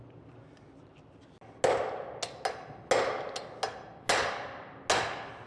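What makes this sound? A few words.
hammer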